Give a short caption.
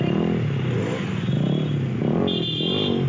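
Motorcycle engines running in slow, crowded traffic, with people's voices around them.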